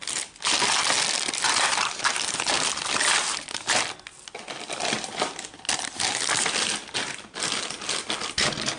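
Sealed clear plastic toy bags crinkling and rustling as hands pick up and shuffle several packets, with irregular crackles throughout.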